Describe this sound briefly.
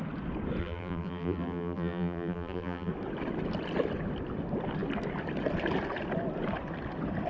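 Seawater sloshing and splashing against a bodyboard as the rider paddles with her arms, heard close up from a camera on the board, with wind rumbling on the microphone.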